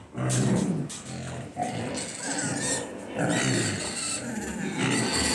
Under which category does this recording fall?
Sound effects > Animals